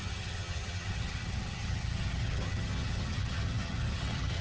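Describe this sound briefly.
Ingersoll Rand vibratory road roller running as it works along a gravel driveway.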